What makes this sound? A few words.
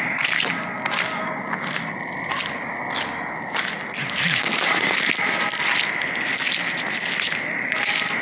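footsteps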